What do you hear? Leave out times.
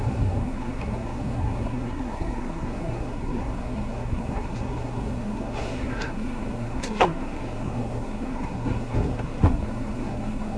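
Inside the cabin of a highway coach driving on city streets: steady engine and road rumble.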